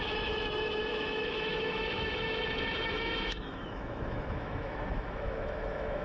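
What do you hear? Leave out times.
Electric bike motor whining under power, a steady high whine with many overtones.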